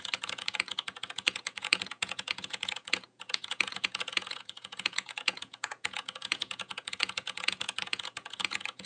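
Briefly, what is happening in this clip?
Typing on a Matrix Falcon mechanical keyboard with stock Cherry MX2A Brown tactile switches in an aluminium case, fitted with KeyKobo Miami Dawn keycaps.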